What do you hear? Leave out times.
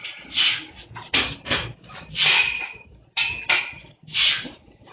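A lifter's sharp, forceful breaths during a heavy barbell front squat set, one burst for each rep.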